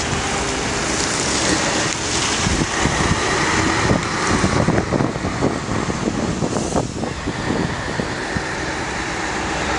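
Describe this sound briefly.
Road traffic: cars and a van driving past, with wind rumbling on the microphone.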